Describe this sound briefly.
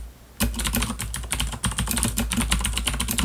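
Typing on a Das Keyboard mechanical keyboard: runs of quick key clicks with pauses between.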